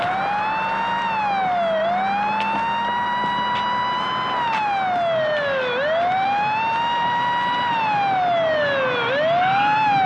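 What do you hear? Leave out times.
Police car siren wailing.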